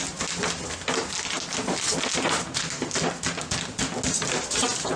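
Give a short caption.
Gloved hands patting and pressing minced meat flat inside a plastic freezer bag, making irregular soft pats with the crinkle of the plastic bag and gloves.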